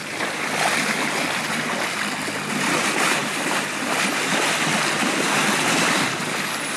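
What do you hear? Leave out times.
Boat's bow wave rushing and splashing along the hull as it moves through the sea, with wind buffeting the phone's microphone.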